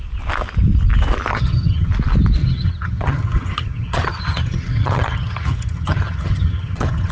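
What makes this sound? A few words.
footsteps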